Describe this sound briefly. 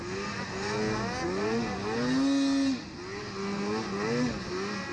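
Snowmobile engine revved hard and eased off over and over as the throttle is worked through deep powder.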